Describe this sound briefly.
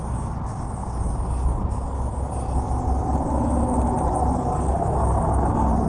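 Aerosol spray-paint can hissing as black paint is sprayed, with a few short breaks where the nozzle is let go. Underneath, a low engine rumble grows steadily louder.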